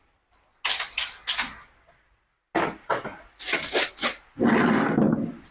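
A broom sweeping: quick swishing strokes in two bunches, with a few knocks, then a longer, louder scrape near the end.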